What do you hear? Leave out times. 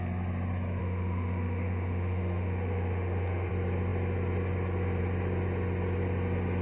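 Rába articulated tractor's John Deere PowerTech diesel engine running steadily while pulling an implement.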